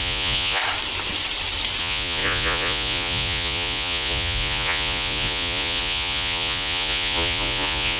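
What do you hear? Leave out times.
Boiled potato pieces frying in oil in a kadhai, with a faint sizzle.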